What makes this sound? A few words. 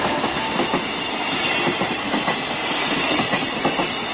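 freight train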